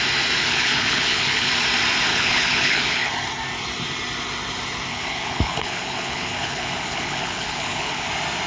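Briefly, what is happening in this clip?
Handheld hot air gun blowing steadily to shrink heat-shrink tubing on wires.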